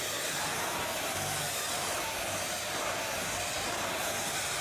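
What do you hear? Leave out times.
Numatic vacuum cleaner running steadily with the Airo brush floor nozzle on carpet: a constant suction hiss whose pitch wavers up and down as the nozzle is pushed back and forth.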